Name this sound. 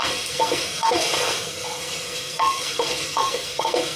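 spatula stirring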